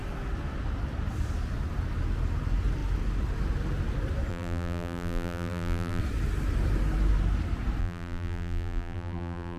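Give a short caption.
City street traffic.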